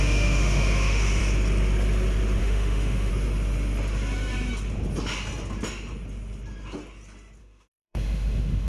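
A JCB telehandler's diesel engine running steadily as the machine moves, fading out about seven and a half seconds in. After a short break, a steady low rumble of wind on the microphone.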